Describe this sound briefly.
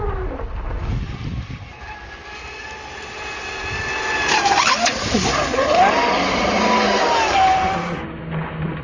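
Traxxas Spartan RC speedboat's brushless motor whining at high speed over the hiss of its spray.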